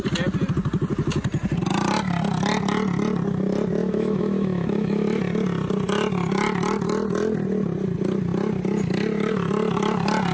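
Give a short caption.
Small motorcycle engine held at high revs with a steady drone while the bike is ridden in tight circles.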